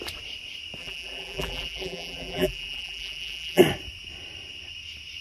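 Steady chorus of crickets, one unbroken high trill, with a single brief loud thump about three and a half seconds in.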